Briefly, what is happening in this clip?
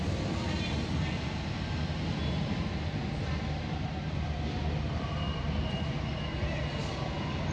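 Sydney Metro Alstom Metropolis driverless metro train pulling away from the platform, the whine of its electric traction drive rising in pitch in several tones as it accelerates.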